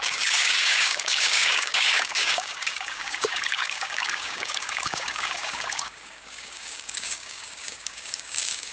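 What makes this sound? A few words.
water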